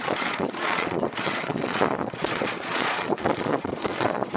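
Wind buffeting the microphone on a sailing ship's deck: a steady rushing noise with irregular gusty surges.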